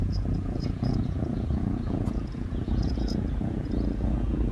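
Ginger kitten purring faintly and steadily.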